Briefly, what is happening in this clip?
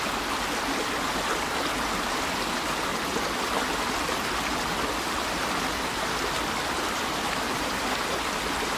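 Stream water flowing, a steady, even rush that does not change. The microphones are set a little further back from the water so it sounds less like plain white noise.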